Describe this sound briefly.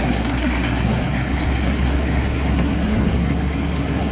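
Diesel engine of a lattice-boom mechanical truck crane running as the crane drives along the road, with a low steady hum and tyre hiss on the wet pavement.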